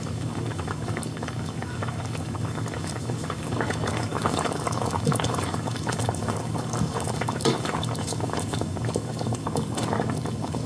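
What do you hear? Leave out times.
Yellow plum marmalade boiling in a stainless steel pot.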